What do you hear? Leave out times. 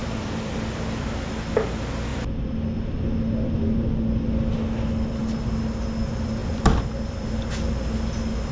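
Steady electric hum of refrigeration machinery, the commercial bait freezers' compressors and fans running.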